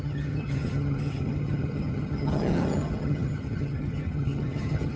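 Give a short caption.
Freight train of loaded car-carrier wagons rolling steadily past, its wheels rumbling on the rails.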